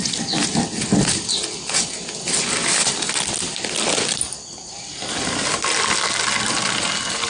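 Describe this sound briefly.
Kitchen handling sounds while preparing pempek dough: repeated clinks and knocks of a stainless steel pot and utensils, with crinkling of plastic seasoning packets.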